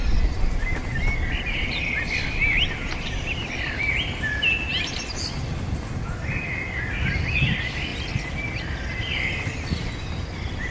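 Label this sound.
bird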